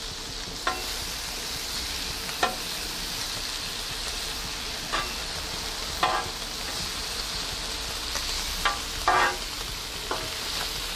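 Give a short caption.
Beef bacon sizzling steadily on a Blackstone flat-top griddle, with a metal spatula now and then scraping and clinking against the steel cooking surface as the strips are pressed and moved.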